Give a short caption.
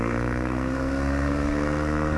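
Dirt bike engine pulling hard under acceleration, its pitch climbing steadily.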